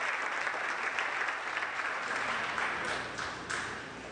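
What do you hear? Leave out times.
Audience applauding.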